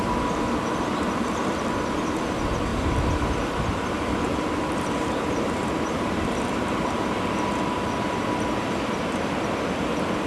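Steady low outdoor background rumble with a faint constant high tone, swelling briefly about two and a half seconds in.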